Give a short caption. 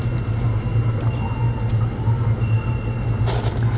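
A steady low hum runs throughout.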